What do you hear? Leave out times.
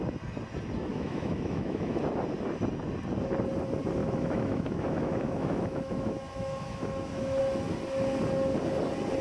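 A spinning balloon ride in motion, heard from a gondola: a steady rumble of the running ride with air rushing over the microphone.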